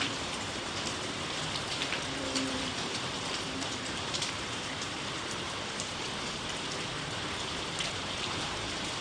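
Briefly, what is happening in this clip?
Steady rain falling, with many close drops ticking sharply throughout.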